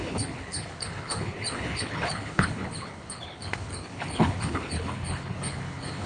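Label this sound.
chirping animal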